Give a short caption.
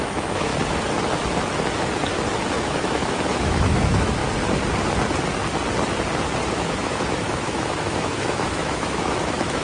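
Heavy rain falling steadily.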